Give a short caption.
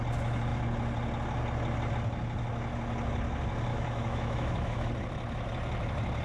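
Caterpillar C13 12.5-litre inline-six turbo diesel of a Sterling A9500 rollback truck running steadily, with a constant low hum.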